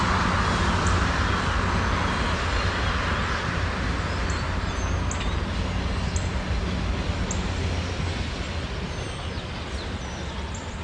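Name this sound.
diesel locomotive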